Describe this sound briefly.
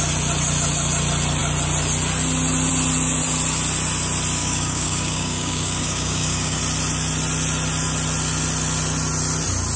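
Wood-Mizer LT30 Hydraulic band sawmill running, its band blade cutting through a red oak cant with a steady high hiss over the engine.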